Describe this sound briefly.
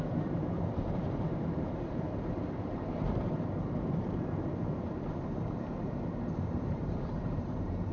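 Steady rumble of a car driving along a road, heard from inside: engine and tyre noise.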